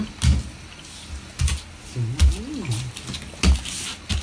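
Scattered sharp clicks and knocks of tableware on a dinner table (bowls, spoons and chopsticks being set down and tapping dishes), about six in all. A brief faint wavering whine comes in the middle.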